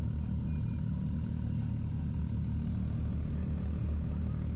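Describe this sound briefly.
Motor vehicle running with a steady, loud low rumble that holds an even level and does not rise or fall.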